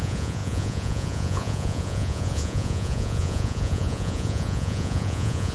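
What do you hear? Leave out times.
Steady low outdoor background rumble, with no distinct event standing out.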